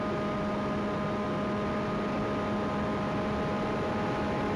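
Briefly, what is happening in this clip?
Electric motor and propeller of an FPV flying wing, heard through its onboard camera: a steady whine at constant throttle over wind rush.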